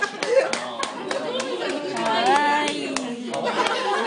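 Scattered hand clapping from a small audience, irregular claps, with voices talking over it.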